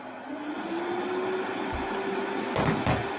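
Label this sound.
machine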